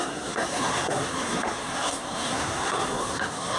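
A spatula stirring chicken pieces around a non-stick pan, scraping and knocking about twice a second over a faint sizzle of the masala, which has cooked down nearly dry.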